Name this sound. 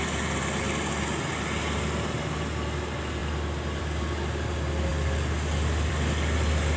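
diesel locomotive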